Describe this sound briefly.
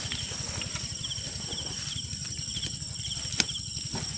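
Insects calling.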